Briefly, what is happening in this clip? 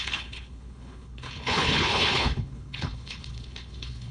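A vintage transcription turntable's stylus being set down on a spinning LP: a brief scrape.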